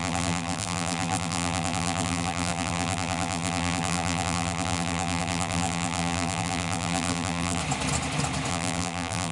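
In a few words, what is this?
car engine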